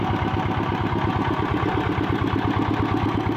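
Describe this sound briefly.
Single-cylinder 'dompeng' diesel engine of a generator set running steadily, belt-driving the generator, with a rapid, even knock of firing strokes.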